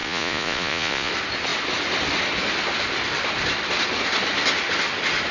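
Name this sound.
train cars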